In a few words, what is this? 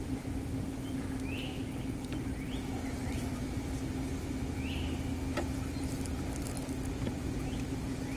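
bird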